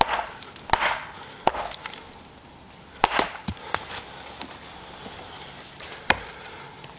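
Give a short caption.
Bearded axe chopping and splitting firewood that is a little frozen, on a chopping block: about eight sharp, loud chops at uneven intervals, with a few lighter knocks between.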